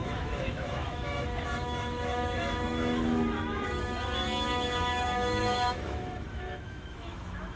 over 3 minutes of loud motorcycles streaming by revving their engines plus sirens and horns during an insane motorcade of bikes and choppers that temporarily took over streets of the Westside Highway. Sirens are not police but are from bikes in the motorcade. Includes people talking and crowd noise in the background, some distant helicopter and followed up by some very relaxing chimes in the park that's adjacent the Highway. Recorded September 2022.
This recording was done with binaural mics, and will sound best on headphones.
File was edited for fade in/out, hi pass filter